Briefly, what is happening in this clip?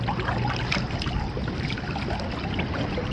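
Small waves lapping and trickling against the hull of a Hobie kayak as it moves through choppy harbour water, with many small splashes and ticks.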